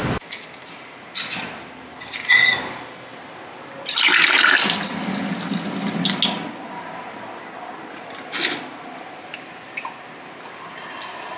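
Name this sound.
draining water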